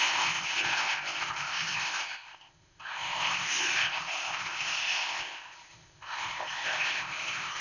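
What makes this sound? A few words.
bird scarer motor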